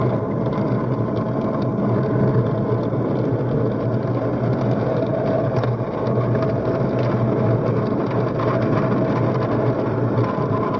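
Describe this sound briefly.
A homemade rail cart of wooden planks on metal tubes rolls along railway track on ball-bearing wheels, making a steady rumble with a high, even whine.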